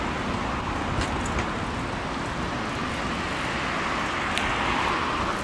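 Steady road traffic noise, swelling about five seconds in as a car goes by, with a few light clicks.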